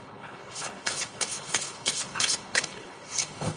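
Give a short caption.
A deck of oracle cards shuffled by hand: irregular soft card clicks and flutters.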